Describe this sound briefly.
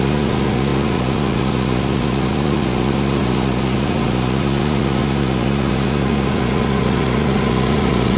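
Predator 9500 inverter generator's engine running steadily at raised speed, carrying a heavy load of electric heaters including a 5,000-watt 240-volt heater.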